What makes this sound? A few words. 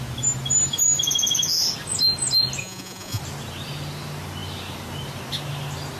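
songbird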